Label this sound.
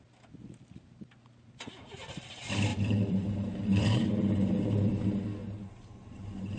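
pickup truck engine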